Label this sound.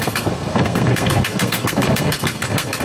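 sheet metal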